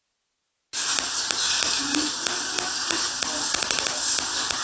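Sharp clicks about three times a second over a steady hiss: a utensil knocking against a plastic mixing bowl as food is stirred. Right at the start a loud click is followed by the sound dropping out completely for nearly a second.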